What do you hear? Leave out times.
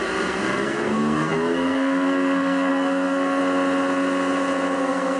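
Outboard motor on a small river boat speeding up.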